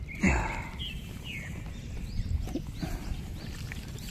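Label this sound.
mud digging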